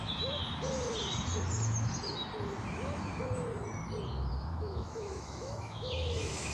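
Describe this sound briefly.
Several wild birds singing outdoors, a steady mix of short high chirps and whistles.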